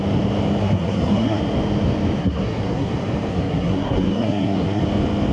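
Motorcycle engine running at a steady cruise, its hum holding an even pitch, under heavy wind and road noise on the bike-mounted microphone.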